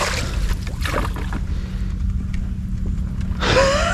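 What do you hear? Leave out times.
Water sloshing and splashing around a small boat moving through shallow marsh water, over a steady low rumble.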